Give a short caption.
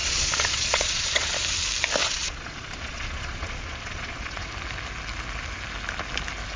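Snails and chopped peppers sizzling in a frying pan as a wooden spatula stirs them.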